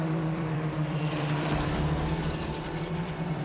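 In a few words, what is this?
race car engine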